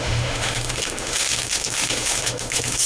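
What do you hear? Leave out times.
Foil wrappers of Bowman Draft Jumbo baseball card packs being torn open and crinkled by hand: an irregular run of rustling crinkles with scattered sharp clicks.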